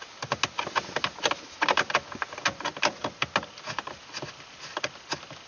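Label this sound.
hand tools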